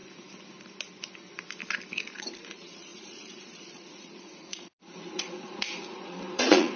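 Eggs being broken into oil in a non-stick kadai and starting to fry, with a soft sizzle and scattered light taps and clicks. A cluster of louder sharp clicks and knocks comes near the end.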